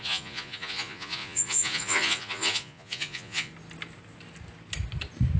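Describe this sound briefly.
Socket wrench on a long extension working the main bearing cap bolts of a Toyota Avanza 1.5 engine block: a run of sharp metallic clicks and clinks.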